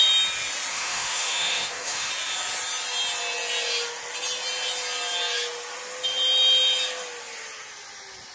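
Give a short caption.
Handheld electric circular saw cutting through plywood.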